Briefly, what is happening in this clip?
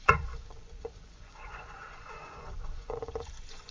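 A spinning reel cranked in runs of quick clicking as a bass is fought from a kayak, with a few sharp, loud knocks.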